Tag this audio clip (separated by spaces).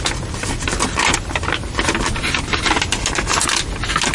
crumple field-recording paper